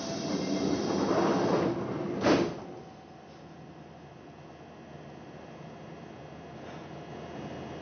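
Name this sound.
electric train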